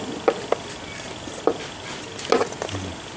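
Four sharp, isolated plastic clicks and taps spread over a few seconds, the third the loudest, as a homemade fuse and relay box and its wire connectors are handled and pressed into place in a scooter's plastic battery compartment.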